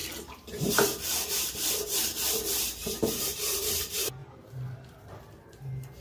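Hands scrubbing and rubbing inside an aluminium bowl: a rhythmic rasping rub of about three to four strokes a second, stopping about four seconds in, after which it is much quieter.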